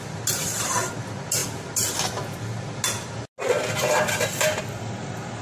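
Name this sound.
spatula in wok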